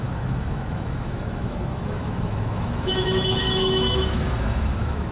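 Road traffic with a steady low rumble, and a vehicle horn sounding once for a little over a second just past the middle.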